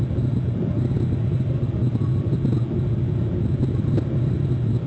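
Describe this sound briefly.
Steady low rumble of outdoor background noise on the nest-cam microphone.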